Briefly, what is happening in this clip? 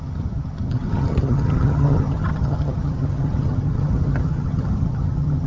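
Car engine heard from inside the cabin as the car pulls away from a standstill and accelerates.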